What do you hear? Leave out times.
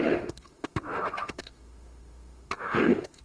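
Small import metal lathe running a thread-cutting pass under power feed, a faint steady hum.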